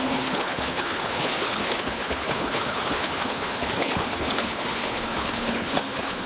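Several swimmers sprinting freestyle in an indoor pool: a steady wash of churning, splashing water from arm strokes and kicks.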